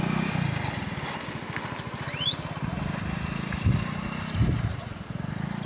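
A motor running steadily with a low, pulsing hum underneath. A small bird gives one quick rising whistle about two and a half seconds in, and there are two dull thumps around the middle.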